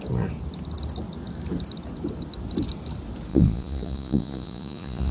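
Small waves slapping irregularly against a bass boat's hull, with faint metallic clicks of pliers working a lure's hooks out of a hooked bass.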